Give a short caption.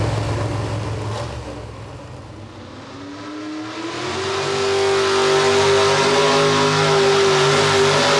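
Pickup pulling-truck engines under full throttle dragging a weight-transfer sled. The first runs hard.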